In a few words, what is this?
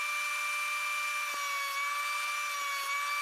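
planer-thicknesser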